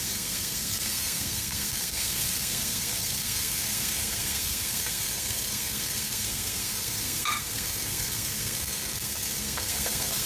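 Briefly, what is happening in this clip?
Slices of flank steak sizzling steadily in hot oil in a frying pan.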